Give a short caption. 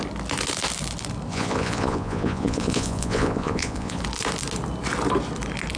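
Thick glossy slime being squeezed, folded and pulled apart by hand, with irregular sticky crackles and pops and a few louder snaps as the slime tears.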